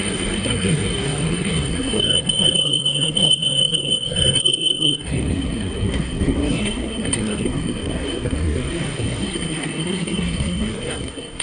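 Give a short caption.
Mountain bike rolling fast down a dirt trail: steady tyre rumble and rattle of the bike.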